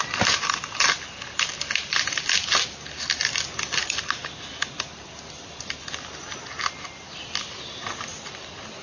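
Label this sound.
banana leaf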